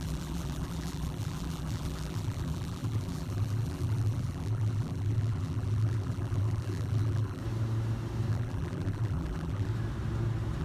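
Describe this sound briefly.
Lissmac SBML double-sided deburring and edge-rounding machine running while a sheet-metal part is processed.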